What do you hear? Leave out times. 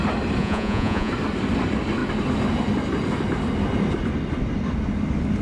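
Grain hopper wagons of an empty grain train rolling past on steel rails, a steady rumble with the clickety-clack of wheels over the rail joints.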